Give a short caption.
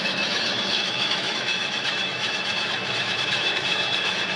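Hand-cranked blower forcing air into the firebox of a wood-fired mud stove to liven the fire: a steady whirring whine over rushing air.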